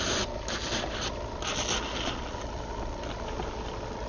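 Electric washdown pump running with a steady hum, fed only a trickle of water from a garden hose at its intake so little water comes out. A few short hissing bursts come in the first two seconds.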